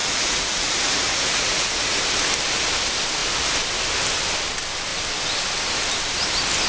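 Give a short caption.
Loud, steady rush of falling and flowing water.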